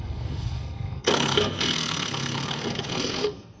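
Push brooms sweeping a concrete sidewalk. About a second in, a loud rasping scrape starts, runs for about two seconds, and stops abruptly.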